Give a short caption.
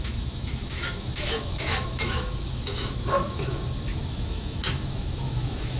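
A metal ladle clinking and scraping against a steel kadai during stirring.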